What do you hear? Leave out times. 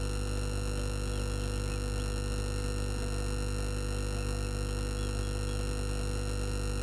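Steady electrical hum and whine: many fixed tones at once, unchanging throughout, typical of interference on a live camera's audio line. Faint, brief bird chirps come through underneath a few times.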